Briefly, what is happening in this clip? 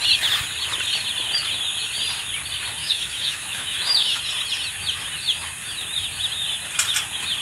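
A large flock of day-old chicks peeping continuously, a dense chorus of short high chirps.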